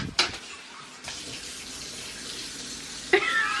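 Kitchen tap running into a sink in a steady rush as dishes are washed, after a few short knocks right at the start.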